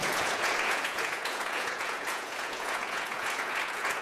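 Audience applauding: many people clapping together, loud and steady.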